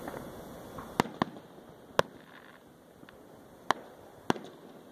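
Aerial firework shells bursting: five sharp bangs at uneven intervals, two close together, then three more spread over the next few seconds.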